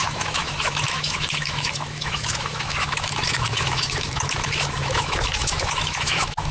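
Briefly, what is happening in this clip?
Close-miked eating sounds: wet chewing and lip-smacking of a mouthful of curry and rice, with the squish of rice being mixed into curry by hand, a dense run of small wet clicks.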